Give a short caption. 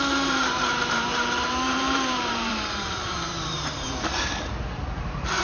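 Electric mixer grinder with a stainless-steel jar running at full speed, blending chunks of frozen milk into a shake.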